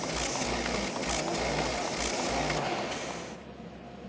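Morgana DigiFold Pro creaser-folder faintly running as it feeds sheets: a steady whir with light ticks. It fades away about three and a half seconds in.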